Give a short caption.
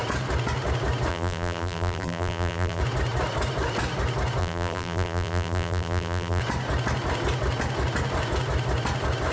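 1936 John Deere Model D tractor's two-cylinder engine running steadily at idle, with an even, regular beat that holds the same throughout.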